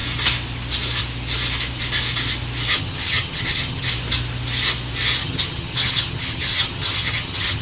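Marker writing on a paper chart: faint, irregular scratchy strokes as a line of words is handwritten, over a steady low hum.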